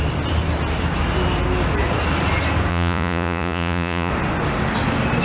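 Heavy diesel truck engine with a steady low drone as the loaded articulated truck moves slowly past, mixed with road traffic noise.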